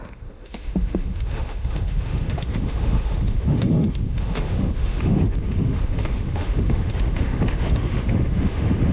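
Mountain bike rolling downhill over rock slabs and dirt trail: a steady low rumble from the tyres and wind on the microphone, with the bike's chain and parts rattling and clicking over the bumps. It is quiet at first and picks up about half a second in as the bike gets going.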